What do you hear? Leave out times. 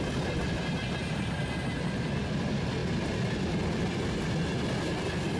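Broad-gauge freight train of empty coal wagons, hauled by a pair of ST40 diesel locomotives, running past close by: a steady, loud rumble with wheels clattering over the rails.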